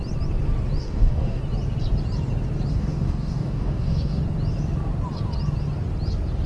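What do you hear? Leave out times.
Birds calling from the wooded lakeshore.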